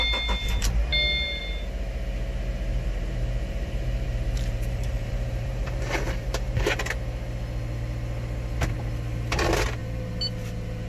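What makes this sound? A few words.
car engine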